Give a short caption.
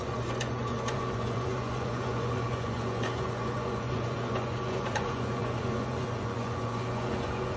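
Small electric metal-cutting band saw running steadily, its blade slowly cutting through a flat metal bar while water from a hose pours onto the cut as coolant.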